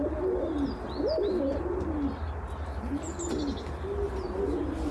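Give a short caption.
Several domestic pigeons cooing without pause, their rising-and-falling coos overlapping one another, with faint high chirps above them and a few sharp clicks.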